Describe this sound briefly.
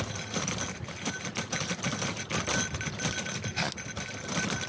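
Bicycle rattling as it rides along: a fast, uneven clatter of small clicks and knocks.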